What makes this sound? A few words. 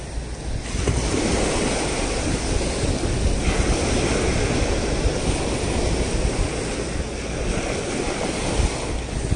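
ocean waves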